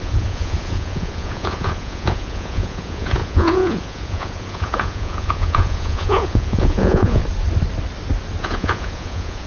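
Mother cat nursing her six-day-old kittens: a low steady purr, small clicks and rustles as the kittens suckle and shift, and a few short soft cat calls, about three and a half seconds in and again about six and a half seconds in.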